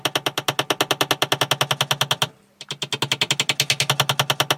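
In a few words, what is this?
hammer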